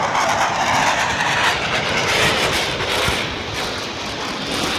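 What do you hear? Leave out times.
Jet aircraft engine noise of a display jet flying overhead.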